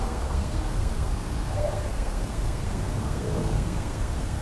Soundscapes > Indoors
Large Room Daytime Ambience
A spacious daytime room ambience recorded in Tbilisi, featuring distant city traffic, subtle wooden floor clicks, and the characteristic soundscape of a Georgian courtyard. Natural, airy, and lightly urban. If you’d like to support my work, you can get all my ambience recordings in one pack on a pay-what-you-want basis (starting from just $1). Your support helps me continue creating both free and commercial sound libraries! 🔹 What’s included?
room, city, traffic